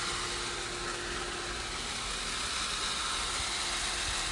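Pool pump motor running steadily, a continuous hum and hiss. The air leak at the front of the pump has just been fixed.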